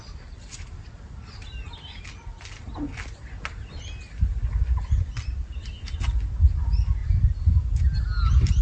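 Birds chirping and calling outdoors, many short calls throughout, with a few faint clicks. About halfway through a low, gusty rumble comes in and stays: wind buffeting the microphone.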